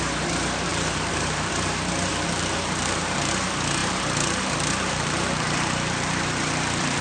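Small petrol engine, of the red-and-white kind mounted beside the helicopter's skid, running steadily at a constant speed.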